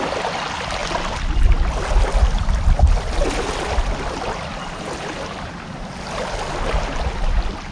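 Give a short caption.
Small waves washing in and out over a pebble beach, a soft swelling hiss. Gusts of wind buffet the microphone with a low rumble now and then.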